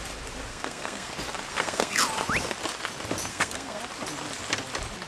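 Light rain pattering on tent and tarp fabric, a steady hiss dotted with small ticks and clicks, with the rustle of tent fabric being handled. A short falling-then-rising whistle-like note sounds about two seconds in.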